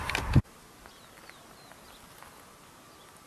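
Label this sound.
birds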